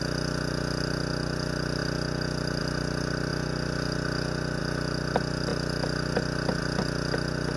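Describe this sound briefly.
Bobcat mini excavator's diesel engine running steadily.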